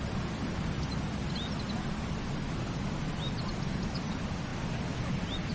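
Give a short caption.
Steady rushing sound of the sea, with small birds chirping over it.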